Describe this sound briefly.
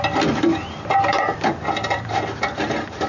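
Metal clinks and knocks as bolts and coil springs are fitted into an exhaust flange joint.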